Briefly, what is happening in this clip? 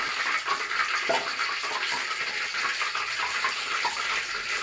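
Tofu deep-frying in hot oil in a wok: a loud, steady sizzle full of small crackles.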